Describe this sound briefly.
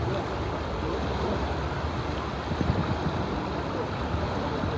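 Steady rush of the Rio Bravo (Rio Grande) current.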